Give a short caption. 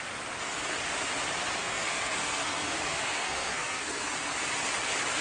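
Ornamental lake fountain jetting water.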